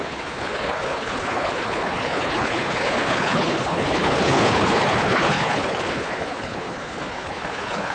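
Steady rushing of wind and waves that swells to a peak about halfway through and then eases.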